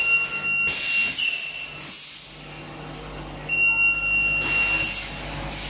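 Aseptic bag making machine working: four short bursts of compressed-air hiss from its pneumatic actuators over a steady low machine hum. A steady high tone sounds twice, for about a second and a half each time, at the start and again a little past the middle.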